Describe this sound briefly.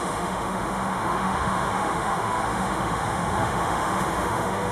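Diesel engines of a concrete road-paving train (slipform paver and curing-spray rig) running steadily: a constant machinery drone with a low hum in it.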